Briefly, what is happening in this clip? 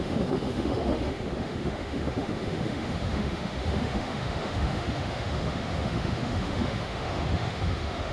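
Sandstone Falls on the New River: white water pouring steadily over wide rock ledges and through rapids.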